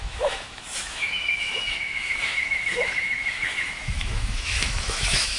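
Footsteps of someone walking across grass, heard as low rumbling thuds near the start and again about three and a half seconds in. About half a second in, a thin high whistling tone begins and holds almost steady for nearly three seconds. Two faint short chirps come before and during it.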